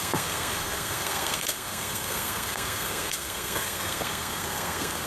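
A steady hiss with a few sharp clicks: a double click about one and a half seconds in and a single loud click a couple of seconds later, plus two fainter ones.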